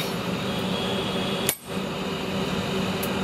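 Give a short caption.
Hand hammer striking red-hot steel on a steel anvil block.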